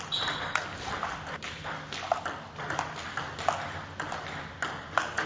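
Table tennis rally: the ball clicking off the bats and bouncing on the table, about two to three sharp pings a second.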